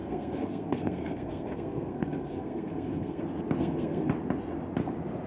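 Chalk writing on a chalkboard: faint scratching of chalk strokes with several short sharp taps, the clearest about half a second in and a cluster around three and a half to four and a half seconds in.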